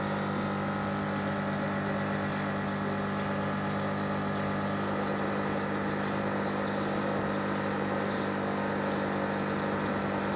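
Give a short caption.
Steady electrical hum from running aquarium equipment.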